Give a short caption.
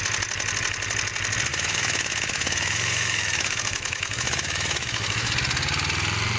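Kawasaki Ninja 250's parallel-twin engine pulling the motorcycle away from a stop, its pitch rising and falling with the throttle and growing fainter as the bike rides off.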